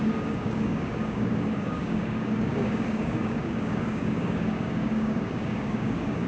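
Steady low rumble of vehicle noise with a constant low hum.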